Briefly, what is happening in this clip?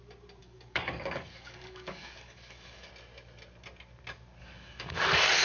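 A phone being picked up and handled.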